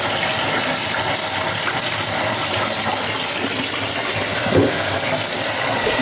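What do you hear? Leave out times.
Bathtub faucet running steadily over a foam aquarium sponge filter held in the stream to rinse it out, with a few brief soft knocks from handling.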